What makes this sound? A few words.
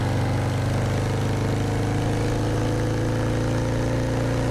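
motorcycle engine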